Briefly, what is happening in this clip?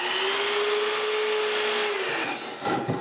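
Festool Kapex sliding mitre saw running and cutting through a wooden board.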